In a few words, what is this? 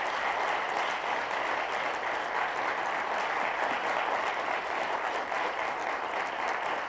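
applause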